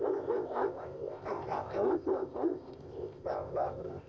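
Alabai (Central Asian Shepherd Dog) barking at a wolf through an enclosure fence: a quick run of deep barks, about three a second, that thins out in the last second or so.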